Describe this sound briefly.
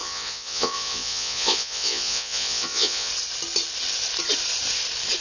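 Chopped capsicum, carrot and beans stir-frying in oil in a steel kadai. A steady sizzling hiss runs under frequent scrapes and clicks of a metal spatula against the pan.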